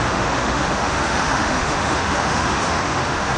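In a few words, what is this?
ambient noise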